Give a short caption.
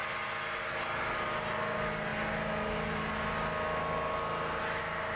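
Land Rover Range Rover (L405) engine idling with the bonnet open: a steady hum with several steady tones held throughout. This is an engine with an overheating problem.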